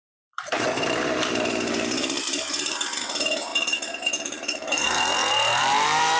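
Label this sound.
brush cutter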